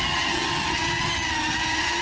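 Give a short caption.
Electric motors and propellers of an FPV freestyle quadcopter whining steadily, the pitch wavering up and down a little with the throttle, over a rushing noise.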